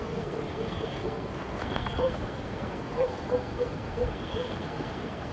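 Short, soft animal calls repeating irregularly, several close together early on and a few more spaced out later, with three brief higher-pitched chirps over quiet outdoor background noise.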